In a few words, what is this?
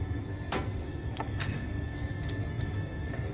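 wrench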